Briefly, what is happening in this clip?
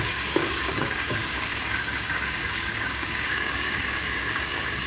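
Food sizzling and frying in a hot pan, a steady high hiss.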